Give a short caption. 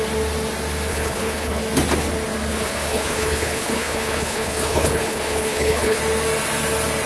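Linuo diesel trailer concrete pump running while pumping concrete.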